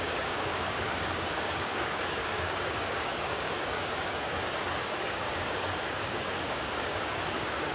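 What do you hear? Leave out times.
Shallow rocky forest stream running over boulders in small riffles: a steady, even rush of flowing water.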